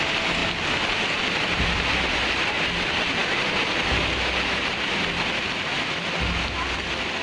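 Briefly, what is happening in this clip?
Rushing water of a shallow, rocky river running over stones: a steady hiss.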